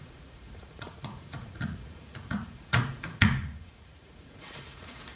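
Small steel pocketknife parts, a pinned liner with its pins, clicking and tapping as they are handled and set down on a work board. There is a run of light clicks, with two sharper knocks about half a second apart in the middle.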